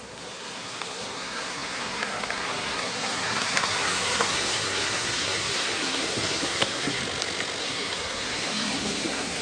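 A VW Touareg and then a Suzuki Jimny drive past slowly on a gravel track: engines running and tyres crunching and crackling over loose gravel, growing louder over the first few seconds as the vehicles come close.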